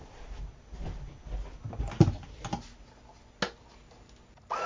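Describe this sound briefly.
A few scattered knocks and clicks of things being handled.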